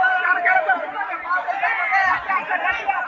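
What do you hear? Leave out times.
Large crowd of men shouting and chattering, many voices overlapping, with several louder drawn-out shouts rising out of the din.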